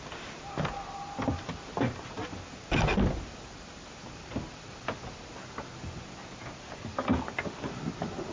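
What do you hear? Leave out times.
Irregular knocks, clicks and thumps at uneven intervals.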